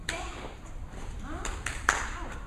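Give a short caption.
Indistinct voices in a large room, with several sharp taps or clicks.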